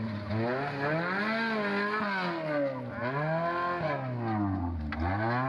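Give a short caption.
Off-road 4x4's engine revving hard under throttle through loose dirt.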